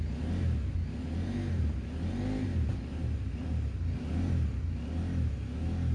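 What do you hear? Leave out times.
KTM 790 Adventure S parallel-twin engine running.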